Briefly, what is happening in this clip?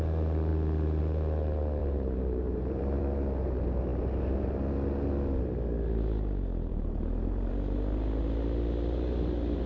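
Paramotor engine and propeller running in flight, the pitch rising and falling slowly as the throttle is worked, over a low rumble of wind on the microphone.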